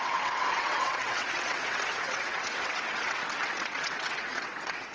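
Audience applauding, with a long cheer over the first second; the clapping thins out near the end.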